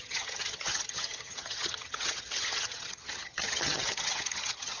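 Paper McDouble burger wrapper crinkling and rustling as it is unfolded by hand, loudest a little before four seconds in.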